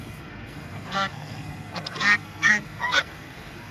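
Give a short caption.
Domestic geese honking.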